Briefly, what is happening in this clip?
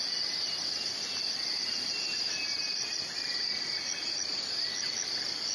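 Dense chorus of forest insects: a steady high-pitched shrill.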